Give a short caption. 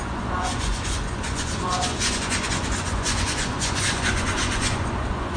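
A paintbrush scratching and rubbing across canvas paper in a run of short, irregular strokes, over a low steady hum.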